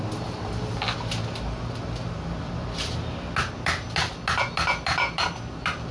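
Claw hammer striking the handle of a screwdriver driven into a coconut, punching a hole through the shell. A couple of single knocks come first, then a quick run of about a dozen blows, roughly four a second, in the second half.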